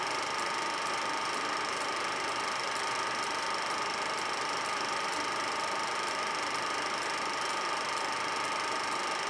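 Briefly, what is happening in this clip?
Film projector running: a fast, even mechanical clatter with a steady hum of fixed tones, unchanged through the shot changes.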